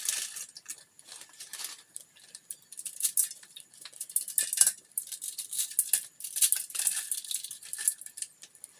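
Plastic instant-noodle wrapper crinkling and a dry noodle cake being snapped and crumbled into a metal kadhai: a run of irregular crackles and snaps.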